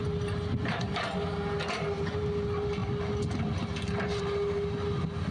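Hitachi hydraulic excavator's diesel engine running under load with a steady whine, while its bucket digs into rocky fill soil; scattered sharp cracks and knocks of rocks scraping and breaking come through several times.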